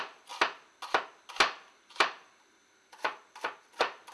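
Heavy kitchen knife chopping an onion on a wooden cutting board: about nine sharp strikes, roughly two a second, with a short pause about halfway.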